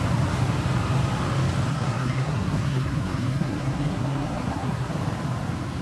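Steady low rumble of vehicle traffic, easing off slightly toward the end.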